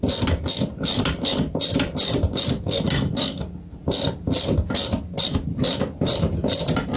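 Hand socket ratchet with a 10 mm socket and extension clicking in quick back-and-forth strokes, about three a second, with a short pause about three and a half seconds in, as it drives a screw through a wall-mount bracket into a wall stud.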